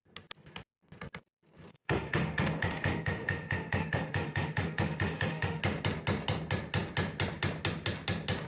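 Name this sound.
hammer and chisel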